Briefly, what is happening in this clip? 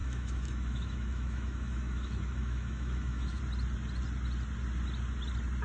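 Steady low outdoor rumble.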